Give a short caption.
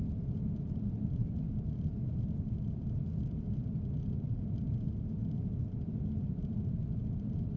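Airliner cabin noise while taxiing: the jet engines at low thrust and the rolling of the aircraft make a steady low rumble, heard from inside the passenger cabin.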